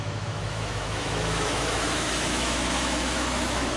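A box delivery truck driving past close by on the street, engine running and tyres on the road, getting louder over the first second and a half and then holding steady.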